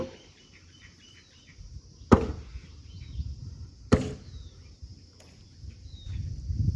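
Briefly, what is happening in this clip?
Axe blows chopping bamboo on the ground: a handful of sharp strikes at uneven intervals, over a steady high buzz of insects.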